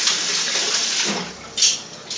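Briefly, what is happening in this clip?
Dishes, pans and cutlery clinking and clattering in a kitchen sink as they are washed by hand, in many short, irregular knocks.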